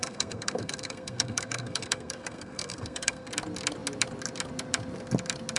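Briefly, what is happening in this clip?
Rapid, dense clicking of a ratchet wrench, sped up, as a collapsible rivet nut is drawn up and crushed into a steel tailgate, over a faint steady tone.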